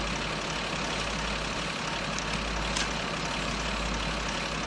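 Steady low rumble and hiss of background noise, unchanged across the scene, with a faint click about three seconds in.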